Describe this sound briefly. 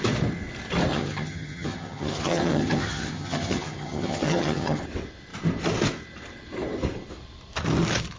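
Work noise in a food-production kitchen: irregular knocks and clatter of utensils and equipment over a steady high machine whine.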